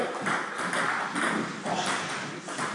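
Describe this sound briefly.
Table tennis ball making a string of sharp clicks as it is hit and bounces, with faint voices behind.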